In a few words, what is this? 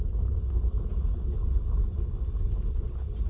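wood stove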